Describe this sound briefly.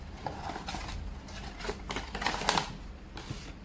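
Paperboard box being handled and unfolded flat on a table by gloved hands.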